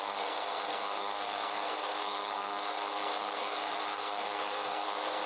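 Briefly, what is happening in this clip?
Small motor scooter engine running while riding, with a buzzy, saw-like drone.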